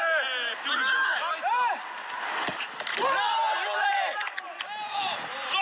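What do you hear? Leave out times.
Men shouting and calling out to each other on a football training pitch, in loud, high-pitched bursts.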